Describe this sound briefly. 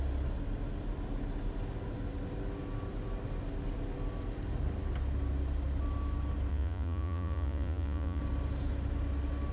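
Heavy diesel engines of a dump truck and an asphalt paver running steadily.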